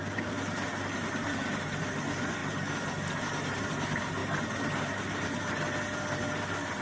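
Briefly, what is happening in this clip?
Soybean washing machine for tempe running steadily, its motor and drive churning a tub of wet soybeans: a constant mechanical hum with a thin, unchanging whine.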